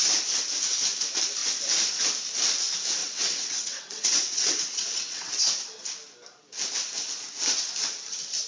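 Inflated plastic shopping bag crinkling and rustling as a dog noses, bites and shoves it around, with a short lull about six seconds in before the crinkling starts again.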